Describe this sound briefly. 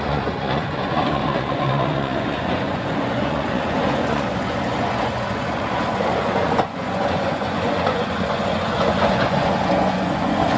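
Massey Ferguson 1840M tractor's 40-horsepower turbocharged diesel engine running steadily as the tractor drives and pushes snow with its front blade.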